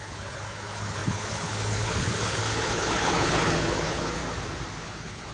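A road vehicle passes, its engine hum and tyre noise swelling over a couple of seconds and fading again, over a steady hiss of falling rain.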